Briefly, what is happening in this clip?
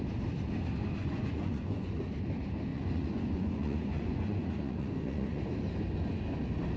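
Freight train's covered hopper cars rolling past at speed: a loud, steady rumble and rattle of steel wheels on the rails.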